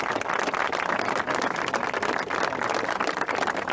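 Crowd applauding: many people clapping at once in a dense, irregular patter.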